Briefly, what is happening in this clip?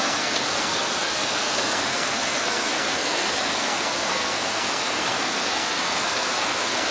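Rough sea surf on a stormy day, waves washing up a sandy beach and breaking around rocks.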